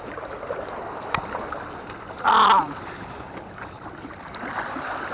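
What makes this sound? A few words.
sea waves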